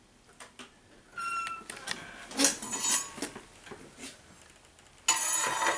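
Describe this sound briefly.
Steel tools clinking and scraping as a glowing enameled copper piece on a steel mesh rack is drawn out of a hot enameling kiln with a long-handled firing fork and set down on a stone slab. The kiln door is worked as well. There are four separate bursts of scraping with a light metallic ring.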